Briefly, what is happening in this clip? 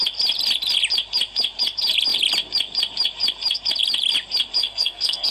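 Ciblek alang-alang, a prinia, singing nonstop.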